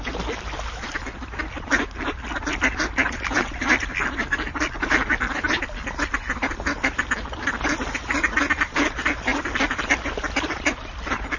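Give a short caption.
A flock of ducks quacking continuously, many short calls overlapping into a dense, unbroken chatter.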